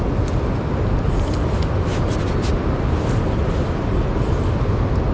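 Steady low rumble of outdoor background noise, with a few faint, short ticks scattered through it.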